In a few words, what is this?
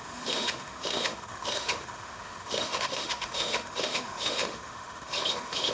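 servo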